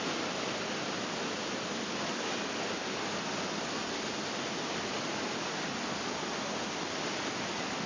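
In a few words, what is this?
water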